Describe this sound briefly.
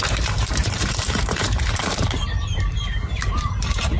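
Oyster mushrooms being pulled and torn off plastic grow bags by hand, with crinkling of the bag plastic and soft irregular tearing and rustling as the pickings go into a wicker basket.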